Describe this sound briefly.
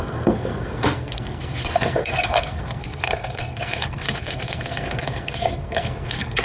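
Light clicks and taps of small plastic and metal fittings being handled and fitted onto an underwater camera housing and its cable connector.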